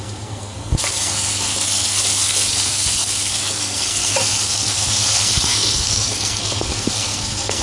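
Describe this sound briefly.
Onions, green chillies and chilli flakes sizzling as they are stir-fried in a nonstick wok, with the spatula clicking and scraping against the pan.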